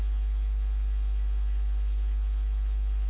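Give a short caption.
Steady low electrical hum, like mains hum picked up in the recording, with a few faint higher steady tones above it and no change throughout.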